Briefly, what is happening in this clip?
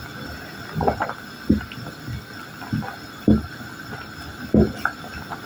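Pot of fruit infusion at a rolling boil.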